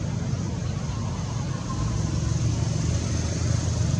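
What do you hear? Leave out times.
Steady outdoor background rumble, strongest in the low range.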